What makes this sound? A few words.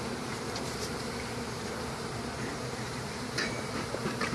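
honey bees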